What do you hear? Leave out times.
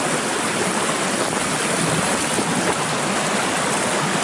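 Rainwater running fast down a normally dry rambla (Mediterranean gully) after heavy rain, rushing and splashing over stones in a steady, dense rush.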